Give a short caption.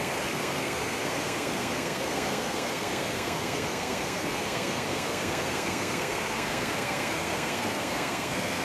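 Steady rushing of a waterfall's water.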